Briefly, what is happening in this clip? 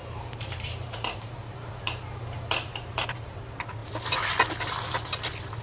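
Flat metal spatula clinking and scraping against a metal kadai while stirring coconut pieces and cashew nuts frying in ghee. A handful of separate clinks.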